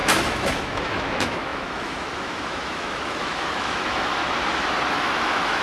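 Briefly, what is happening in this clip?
A jet airliner crashing into a skyscraper and exploding.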